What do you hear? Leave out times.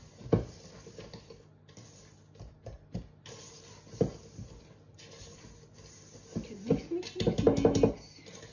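Fork mixing cake batter in a stainless steel mixing bowl, with scattered clicks and scrapes of metal on metal.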